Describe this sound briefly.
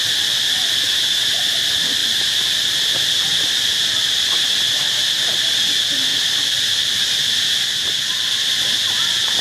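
Steady, high-pitched drone of an insect chorus, unbroken and even throughout, with a few faint short calls underneath.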